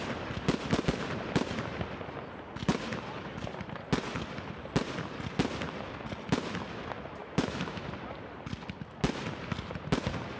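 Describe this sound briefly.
Aerial fireworks going off in quick succession.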